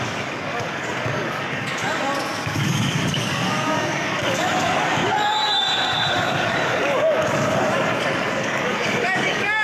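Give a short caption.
Indoor volleyball play in a large hall: the ball being struck and bouncing, sneakers squeaking on the court floor and players' voices calling, all echoing in the hall.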